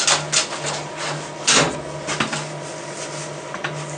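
A few quick clicks and knocks, then one sharp, loud knock about one and a half seconds in and a few fainter clicks after it, over a faint low hum.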